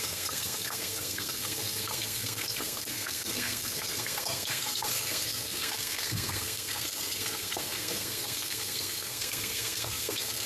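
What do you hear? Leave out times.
Battered squash blossoms frying in shallow oil: a faint, steady sizzle full of small crackles and pops, with a fork now and then tapping the pan.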